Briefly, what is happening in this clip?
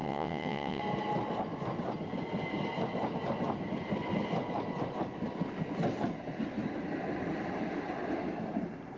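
Class 387 electric multiple unit running close past along the platform while accelerating.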